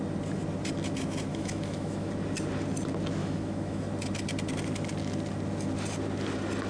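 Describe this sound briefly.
Japanese kitchen knife cutting notches into a small block of raw carrot held in the hand.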